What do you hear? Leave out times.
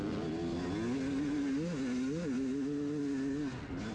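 Yamaha YZ250 two-stroke single-cylinder motocross engine at full race effort, its pitch climbing hard and falling back in several surges as the throttle is opened and shut, heard close up from on the bike.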